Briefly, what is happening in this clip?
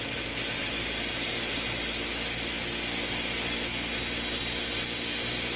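Ninja Professional countertop blender running steadily on blend, puréeing boiled tomatillos and chiles with some of their cooking water.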